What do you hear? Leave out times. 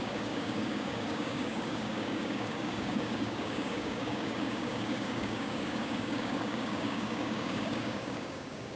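Stream water running steadily.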